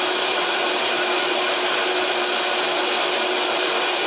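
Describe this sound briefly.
High-powered countertop blender running steadily as it purées a thick chocolate shake mixture.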